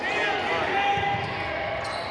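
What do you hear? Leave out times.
Basketball being dribbled and bounced on a hardwood gym floor, with high squeaks from sneakers and indistinct shouting from players and the bench, all echoing in the large gym.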